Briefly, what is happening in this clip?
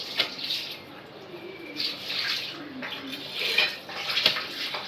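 Kitchen clatter: dishes or pans being handled with splashing water, in irregular bursts with a few sharp clinks.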